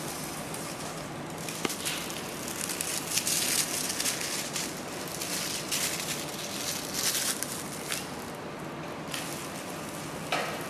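Plastic film crinkling and rustling as it is handled and threaded over the rollers of a heat press machine, over a steady low machine hum. A sharp click comes about one and a half seconds in and another near the end.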